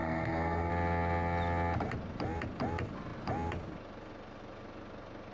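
Electric window motor in a Ford Ranger's door, the faulty window regulator motor, running with a steady whine for about two and a half seconds and then stopping. After it come sharp switch clicks and three short whirs as the motor is pulsed briefly.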